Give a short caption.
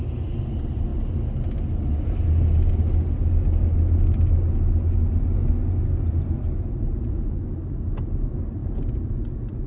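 Steady low rumble of a Dacia car's engine and tyres heard from inside the cabin while driving on the road.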